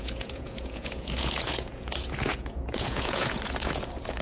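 Plastic snack bag, a bag of Cheetos, crinkling and crackling in irregular bursts as it is handled.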